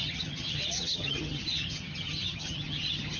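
A flock of budgerigars chattering: many overlapping high chirps and warbles, with one louder chirp about half a second in.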